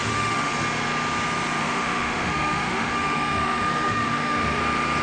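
Riding lawn mower engine running steadily, a low hum with a constant high whine over it.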